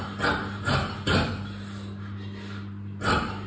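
Scissors cutting along a drafted seam allowance: short crisp snips about two a second, with a break of about two seconds in the middle. A steady low hum runs underneath.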